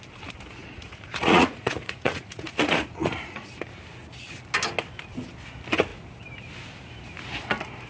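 Hand-handling noise: a rubber strip being worked into place against the car's sheet-metal radiator support, giving a series of short knocks, clicks and crackles. Faint bird chirps in the second half.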